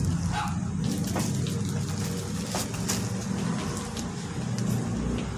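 Plastic packaging and bubble wrap rustling and crinkling as a small box is pulled free of a courier bag and handled, with scattered light crackles over a low steady rumble.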